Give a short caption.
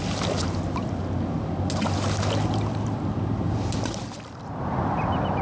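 River water sloshing and trickling around a wading angler's legs, with a few short, sharp clicks.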